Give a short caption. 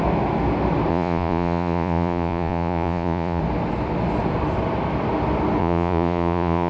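SMRT C830C Alstom Metropolitan metro train accelerating away from a station, heard from inside the carriage.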